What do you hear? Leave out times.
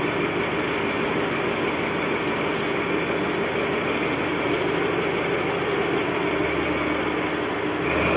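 Train standing at the platform with its power car running steadily.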